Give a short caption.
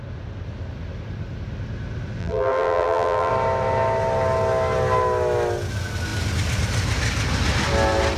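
Amtrak passenger train's horn sounding the grade-crossing pattern: two long blasts, a short one and a long one.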